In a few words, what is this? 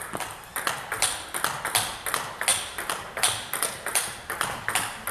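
table tennis ball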